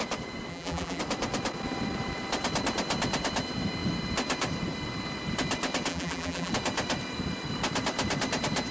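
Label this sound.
machine gun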